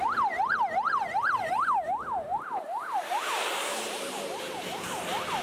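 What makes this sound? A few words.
siren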